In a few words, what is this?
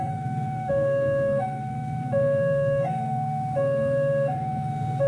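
level crossing alarm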